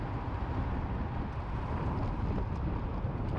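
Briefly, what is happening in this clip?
City street noise heard from a moving bicycle: a steady low rumble with road traffic going by. A faint, steady high whine runs underneath.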